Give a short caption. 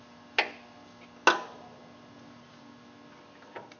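A hand grease gun being worked on the band saw's main pivot grease fitting.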